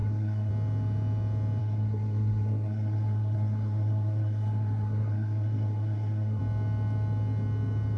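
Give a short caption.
Steady cabin noise of a Bombardier CRJ-900 climbing after takeoff: the drone of its rear-mounted GE CF34 turbofan engines and the rush of air past the fuselage, with a loud low hum under several faint steady whining tones, unchanging throughout.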